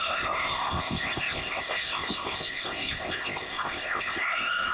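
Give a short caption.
A flock of young white broiler chickens calling, with many short arched calls overlapping and repeating throughout. A constant high-pitched whine runs underneath.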